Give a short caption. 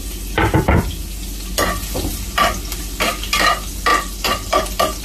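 Pieces of pork sizzling in oil in a frying pan while a metal spoon stirs them, scraping and knocking against the pan at irregular intervals.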